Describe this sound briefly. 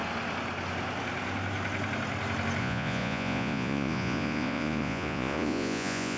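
Street traffic.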